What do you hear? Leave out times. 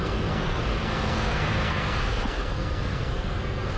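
Wind rumble on a bicycle-mounted GoPro's microphone while riding, over road traffic noise; passing vehicles swell up a few times.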